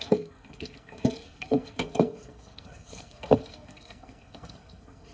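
Metal spoon and cooking pot knocking against a steel serving bowl as biryani rice is scooped and tipped out: about six sharp knocks with a short ring in the first four seconds, then a few faint taps.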